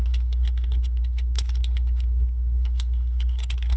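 Computer keyboard typing: a quick, uneven run of keystrokes entering an email address, over a steady low hum.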